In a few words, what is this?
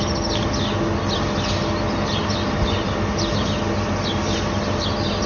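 birds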